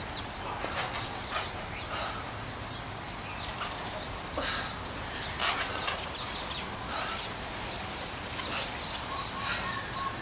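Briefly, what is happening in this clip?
Birds chirping and calling in many short, quick high notes over a steady outdoor background hiss.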